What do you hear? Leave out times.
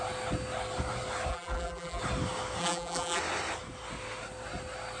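Stick vacuum cleaner running with a steady whine while its nozzle is pushed over trunk carpet.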